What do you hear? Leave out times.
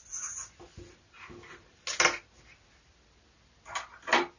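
550 paracord being handled and pulled tight through a bracelet weave: faint rubbing and rustling.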